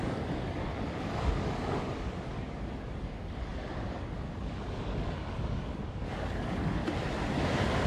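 Small sea waves breaking and washing up a sandy beach, with wind buffeting the microphone in a steady rumble.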